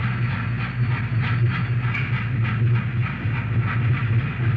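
Steam train working in a railyard: a regular clatter of about two strokes a second over a steady low drone. Old tape recording with little treble.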